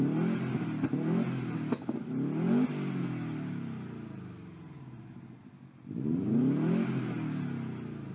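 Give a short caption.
Subaru Impreza's flat-four engine blipped repeatedly through a RaceBox aftermarket exhaust, each rev rising and falling back.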